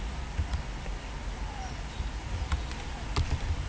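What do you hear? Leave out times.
A few separate clicks from working a computer's mouse and keys, about five in all.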